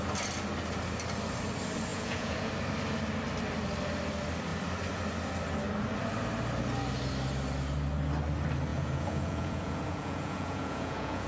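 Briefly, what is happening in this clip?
Hitachi Zaxis 350LCN excavator's six-cylinder diesel engine running under load as the machine digs, swings and dumps.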